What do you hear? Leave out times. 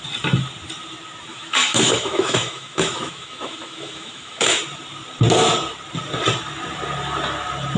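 Metal baking pan and ceramic plate knocking and clattering on a table as a baked cake is turned out of the pan: several sharp knocks.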